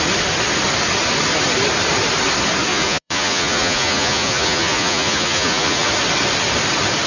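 Waterfall: a steady, even rush of falling water, cutting out for an instant a little over two and a half seconds in.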